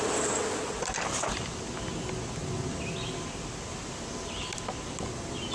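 Honeybees flying and buzzing faintly, with a few light clicks about half a second in and two sharp ticks about four and a half seconds in.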